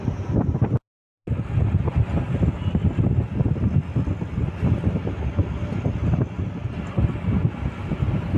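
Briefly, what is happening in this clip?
Steady engine and road noise of a moving vehicle, heard from on board while riding through city traffic.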